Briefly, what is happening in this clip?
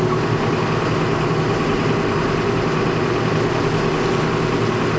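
John Deere 6930 tractor's six-cylinder diesel engine running steadily under load while pulling a four-furrow reversible plough.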